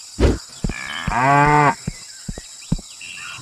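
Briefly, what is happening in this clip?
Cows mooing several times, long pitched calls.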